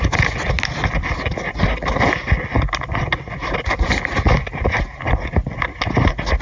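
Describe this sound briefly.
Close handling noise right at the microphone.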